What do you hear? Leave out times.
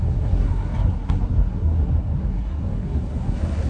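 A car driving through city traffic.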